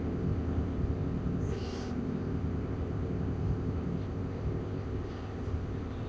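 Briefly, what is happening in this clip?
MTR M-train running into a station from inside the car: a steady rumble with a traction-motor whine falling in pitch as it brakes.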